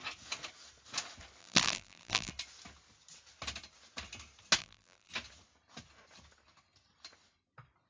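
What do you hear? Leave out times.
Irregular knocks, clicks and rustling from handling a corded circular saw and gear in a small timber room.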